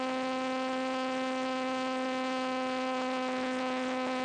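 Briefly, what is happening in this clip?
ParkZone T-28 RC plane's brushless electric motor and propeller running in flight, heard from on board: a steady buzzing whine.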